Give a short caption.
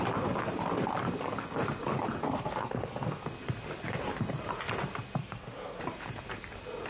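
Horses' hooves and chariot wheels clattering on a paved street, an irregular scatter of sharp knocks that gradually dies down as the chariots come to a halt.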